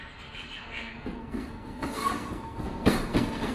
Railway station, Kraków, Poland - (122 BI) Distored announcements
Binaural recording of a distorted announcement and a passing train made from a platform perspective.
Recorded with Soundman OKM on Sony PCM D100